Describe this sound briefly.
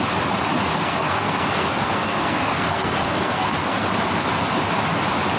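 Steady rushing of a mountain stream.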